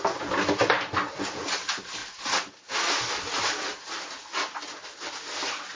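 Plastic wrapping on a rolled foam mattress rustling and crinkling in irregular bursts as hands grip, turn and pull at it.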